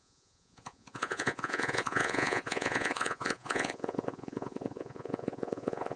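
Ball-peen hammer tapping rapidly on a small flat metal part laid on a cloth, many quick strikes a second. The blows start about a second in, are heaviest for the next three seconds, then carry on lighter.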